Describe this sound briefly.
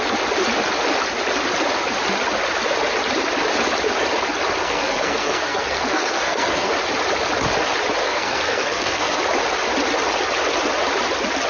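Water rushing steadily through a channel cut in a beaver dam as the pond behind it drains, with a few faint knocks.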